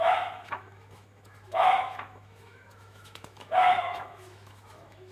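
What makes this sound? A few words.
dog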